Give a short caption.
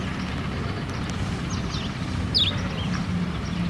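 Birds chirping, short high calls scattered throughout, over a steady low background rumble.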